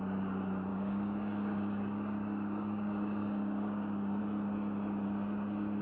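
Jet ski engine running steadily under throttle, pumping water up the hose to a flyboard; a steady drone that gets a little louder about half a second in, over rushing water.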